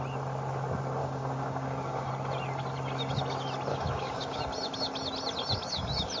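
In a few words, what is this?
grebe chick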